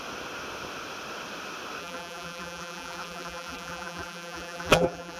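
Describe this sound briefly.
Steady rushing of a mountain torrent over rocks and small waterfalls.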